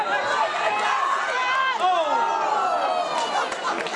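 Several voices shouting and calling over one another, in high, rising and falling calls, with no clear words.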